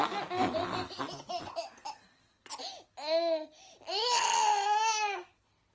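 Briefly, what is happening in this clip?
Toddler laughing hard while being tickled on the tummy.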